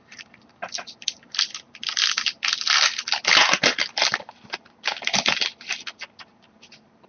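Foil trading-card pack wrappers being handled, torn open and crinkled by hand: an irregular run of crackles and rustles, busiest in the middle.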